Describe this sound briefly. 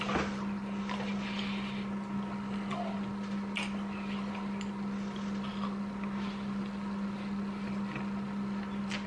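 Squelchy mouth sounds of chewing sticky, melted marshmallow, with several sharp clicks of a metal spoon scattered through, over a steady low hum.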